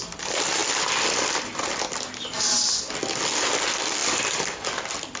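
Dry rice being measured out by the bowlful into a large aluminium pot, with the torn plastic rice packet crinkling between scoops. Three short pours of grains rush into the pot: one near the start, one about three seconds in and one near the end.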